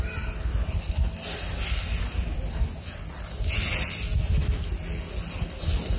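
Small squid and octopus sizzling on a wire grill over charcoal as oil is brushed onto them with a green-onion stalk. The sizzle swells into a louder hiss about three and a half seconds in.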